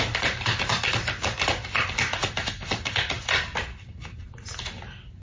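A deck of tarot cards being shuffled by hand: a rapid run of crisp card snaps for about four seconds, then it stops and goes nearly quiet.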